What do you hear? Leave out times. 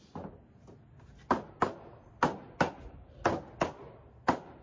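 Mallet knocking the shelves of a molded plastic shelving unit down onto their posts. A few single knocks come first.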